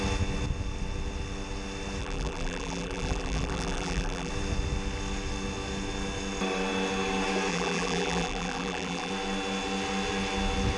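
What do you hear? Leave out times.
Electric motor of a model RAF 206 Sea Plane Tender RC boat running at speed and whining steadily, heard on board, with wind buffeting the microphone.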